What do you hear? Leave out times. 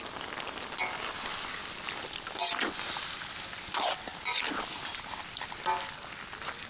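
Food sizzling as it cooks, a steady hiss.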